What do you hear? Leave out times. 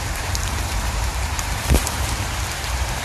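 Steady rain falling.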